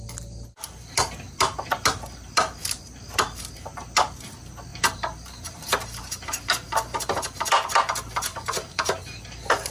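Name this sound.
bamboo chopping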